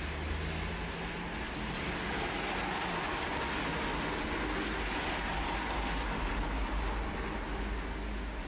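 A car driving past on a wet street, its tyres hissing on the wet road, rising to its loudest about two and a half to three and a half seconds in and then slowly fading, with steady rain underneath.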